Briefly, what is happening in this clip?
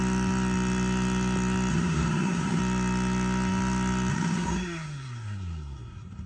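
Mitsubishi TL23 23cc two-stroke brush cutter engine running. It is revved up sharply a few times, with two brief drops in revs.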